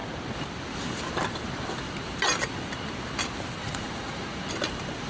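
Backpack nylon and camping gear being handled: a string of short rustles and scrapes, the loudest about two and a half seconds in, over a steady rushing background noise.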